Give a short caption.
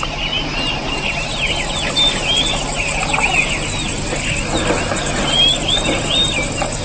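Many small birds chirping in quick, overlapping short notes, with a steady high insect hiss underneath.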